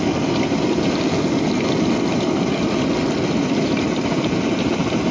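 Batter-coated fish frying in hot oil in a kadai on a portable gas stove: a steady sizzle and crackle.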